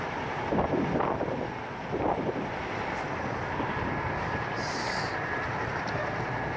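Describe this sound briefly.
Mini tractor engine running steadily.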